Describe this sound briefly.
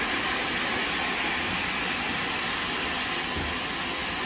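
Steam locomotive No. 9351, standing at the platform, blowing off steam from its safety valves.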